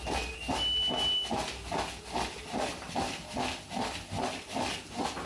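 Fried brinjal pieces tossed and shaken in a plastic bowl to coat them in spice powder: a steady rhythmic swish-and-tumble, about two to three strokes a second.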